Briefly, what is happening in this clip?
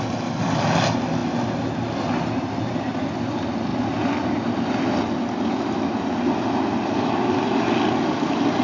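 A field of USAC sprint cars' 410 V8 engines racing around a dirt oval.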